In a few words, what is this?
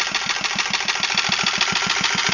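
small engine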